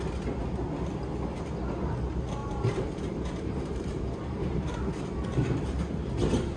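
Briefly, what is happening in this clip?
Alstom Movia R151 metro train running at speed, heard from inside the car: a steady rumble of wheels on rail, with a few brief clicks and knocks.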